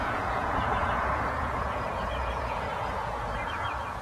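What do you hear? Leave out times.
Small birds calling in quick chirping trills over a steady outdoor hum, with a couple of high single chirps.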